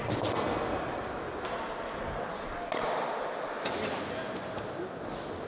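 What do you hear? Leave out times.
Skateboard wheels rolling on a smooth skatepark floor as a nollie shove-it is attempted, with sharp clacks and slaps of the board.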